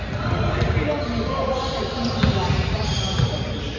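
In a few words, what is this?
volleyball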